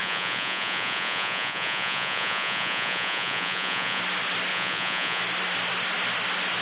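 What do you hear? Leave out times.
Steady radio static hiss on an open air-to-ground voice loop, with a low hum underneath and no voice coming through: the unanswered channel of a communications problem with the crew.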